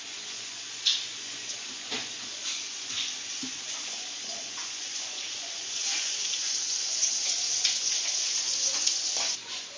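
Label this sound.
frying vegetables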